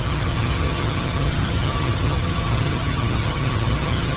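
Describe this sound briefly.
Osaka Monorail train running steadily along its elevated concrete guideway, heard from inside the front cab. A constant low rumble of rubber tyres on the track beam, with a faint steady whine above it.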